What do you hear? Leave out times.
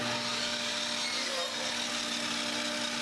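A workshop machine running with a steady hum.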